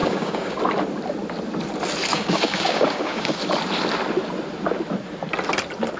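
Water splashing and rushing along the wooden hull of an oared rowboat as it pushes through reeds, with reeds brushing against the bow. The rush swells for a stretch in the middle, and there are a few sharp clicks near the end.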